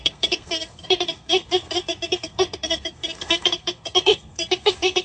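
TX 850 metal detector sounding a rapid, irregular series of short beeps at a few different pitches as its search coil passes over the dug soil.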